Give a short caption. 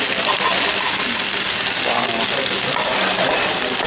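Hamburger steak sizzling on a hot iron plate as it is cut in half with a knife and fork.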